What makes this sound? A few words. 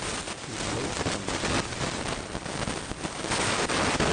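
metal parts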